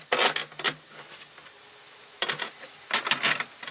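Handling noise: irregular rustles and clicks in four short clusters, as a hand and the camera move around a plastic reservoir tank.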